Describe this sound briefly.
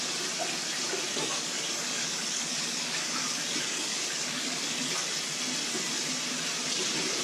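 Kitchen tap running steadily into a sink while dishes are washed, with a few sharp knocks of pots or dishes against each other.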